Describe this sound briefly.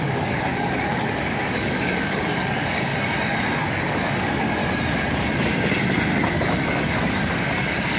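Freight train of open gondola wagons rolling past close by: a steady rumble of wheels on rail with clickety-clack over the joints, and a faint high wheel squeal held above it.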